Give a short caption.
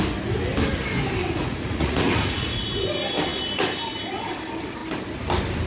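Muay Thai pad work: irregularly spaced strikes smacking into the pads, about six in all.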